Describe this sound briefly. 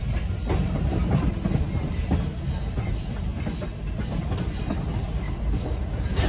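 Passenger coach of a moving train rolling along the rails: a steady low rumble with scattered sharp clicks from the wheels.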